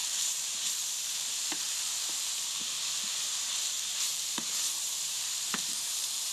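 Ground meat, onion and parsley filling sizzling in a stainless steel frying pan as it is stirred with a wooden spoon, with a steady hiss and several short knocks and scrapes of the spoon against the pan.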